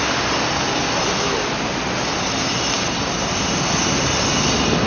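Busy city street traffic: a steady, even wash of noise from cars, vans, a bus and motorcycles passing on a wide avenue.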